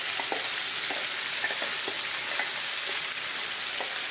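Chicken pieces frying in hot oil in a non-stick kadai: a steady sizzle, with light scattered taps and scrapes as a wooden spatula scrapes thick ground masala paste out of a mixer jar into the pan.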